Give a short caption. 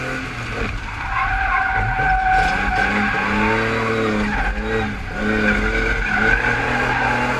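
BMW E30's engine revving up and down repeatedly while the car drifts, with long tyre squeals from the sliding tyres, heard from inside the cabin.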